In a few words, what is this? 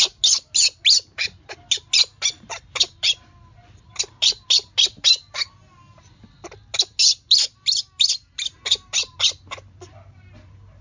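baby monkey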